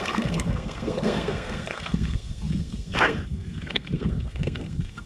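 Wind buffeting the microphone, a low uneven rumble, with two short hissing bursts about three and five seconds in.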